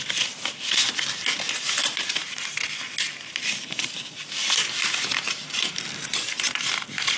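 A square sheet of paper being folded and creased by hand, the corners pressed flat into the middle: irregular crisp crackles and rustles.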